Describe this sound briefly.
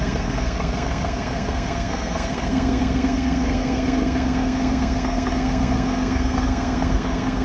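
A vehicle engine idling steadily.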